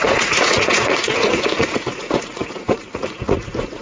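Audience applauding, the claps thinning out and fading away toward the end.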